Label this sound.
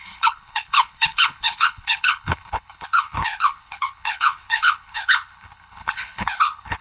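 squeaky toy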